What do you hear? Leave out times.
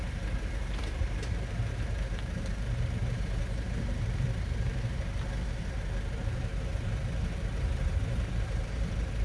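An engine idling steadily: a low, even hum that neither rises nor falls.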